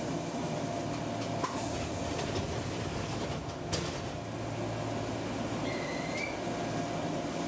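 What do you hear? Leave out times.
Enshu Railway electric commuter train running, heard from on board: steady rolling noise of wheels on rail with a constant motor hum.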